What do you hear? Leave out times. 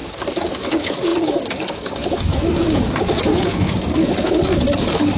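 Birmingham Roller pigeons cooing continuously while they feed, with scattered sharp clicks of beaks pecking grain on a wooden feed tray. A few low thumps.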